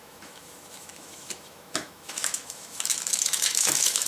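Plastic booster pack wrappers of Yu-Gi-Oh trading cards crinkling as they are handled and torn open, with a few light ticks of card handling. It is faint at first and turns into louder, dense crinkling about three seconds in.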